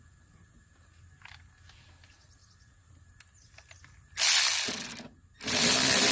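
Cordless electric ratchet running in two bursts, a short one of about a second and then a longer run half a second later, driving in the bolts that hold a car window regulator and motor inside the door. Before it, a few faint clicks.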